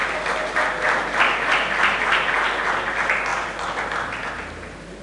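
A group of people applauding, the clapping dying away near the end.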